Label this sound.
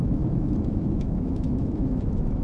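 rumble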